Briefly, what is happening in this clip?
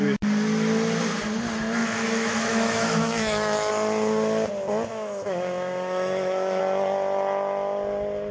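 Historic rally car engines revving hard under full acceleration, the pitch climbing and dropping with each gear change.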